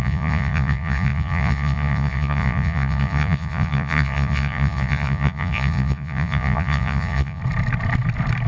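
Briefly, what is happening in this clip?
Steady low rumble of wind buffeting and movement noise on a camera travelling fast along a leaf-covered dirt trail, unbroken throughout.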